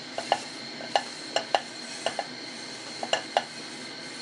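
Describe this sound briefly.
Aluminum pan being handled.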